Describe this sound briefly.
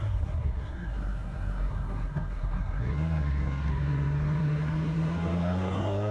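Triumph Street Triple's inline-three engine, heard from the bike while riding, revving up and down over and over. The pitch climbs under acceleration, drops sharply at each upshift and climbs again.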